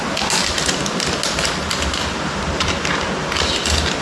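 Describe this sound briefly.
Light, irregular clicks and taps of small tools and drone parts being handled on a workbench.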